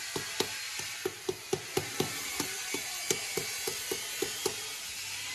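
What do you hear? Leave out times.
Mallet tapping a ceramic floor tile down into its fresh mortar bed.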